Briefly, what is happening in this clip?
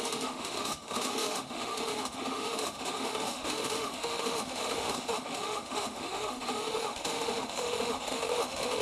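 Cold diesel twin motorbike engine catching suddenly and running roughly with a regular pulsing beat.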